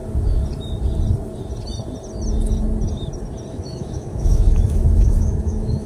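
Small birds chirping, short scattered calls, over low rumbling gusts of wind on the microphone and a faint steady hum.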